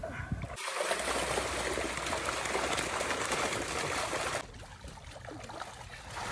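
Water splashing hard as a mass of netted vaala fish thrash in shallow water, a dense continuous splashing. It drops abruptly to quieter water movement a little past halfway, then the splashing picks up again near the end.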